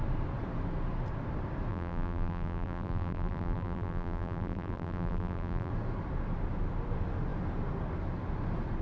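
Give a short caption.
Steady cabin noise of a 2020 Lexus ES 350 driving at highway speed, heard from the driver's seat: a constant low tyre and road rumble with some wind, easing slightly as the car slows.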